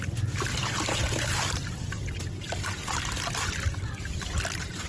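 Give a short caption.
A sand-cement cylinder being crumbled by hand over a tub of water. There is a frequent gritty crunching and crackling, and sand trickles and patters into the water with small splashes, over a steady low rumble.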